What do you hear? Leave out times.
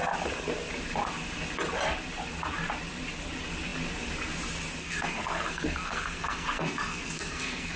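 A metal ladle scraping and clinking irregularly against a stainless steel pan while stirring crab pieces in thick chilli sauce, after a cornstarch slurry has been added, with the sauce sizzling underneath.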